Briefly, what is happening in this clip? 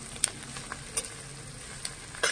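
Mixed vegetables stir-frying on high flame in a kadhai: a steady sizzle, with a metal spatula scraping and clinking against the pan a few times.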